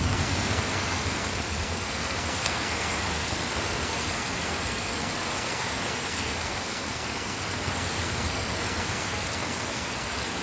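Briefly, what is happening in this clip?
Steady rain with low thunder rumbling several times.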